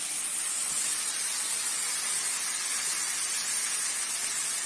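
Raw chicken pieces sizzling loudly in hot oil in a steel wok: a steady, even hiss that starts suddenly right at the beginning.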